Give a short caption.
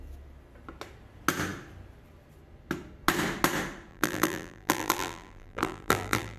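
Hammer blows on a pressure cooker lid resting on a clutch disc, struck in bursts of quick blows with a metallic ring and short pauses between them. The warped, misaligned lid is being knocked back into alignment.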